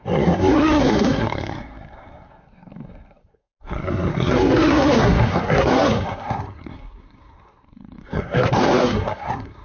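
The MGM studio logo's lion roar: a lion roaring three times, each roar starting loud and fading away over a few seconds.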